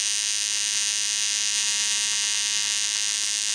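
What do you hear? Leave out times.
AC TIG welding arc on aluminum: a steady electric buzz made of many even tones.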